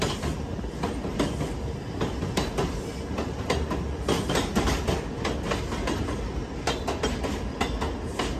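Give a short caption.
Subway train running on elevated steel track, with a steady rumble and wheels clicking over rail joints.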